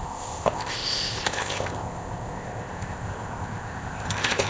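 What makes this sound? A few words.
fly line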